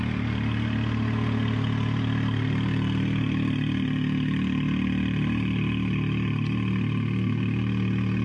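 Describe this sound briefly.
A Can-Am X3 Turbo RR's turbocharged three-cylinder Rotax engine, with a cat-delete exhaust, running under load on a chassis dyno.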